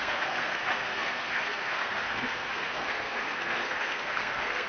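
Theatre audience applauding, a steady, dense clapping.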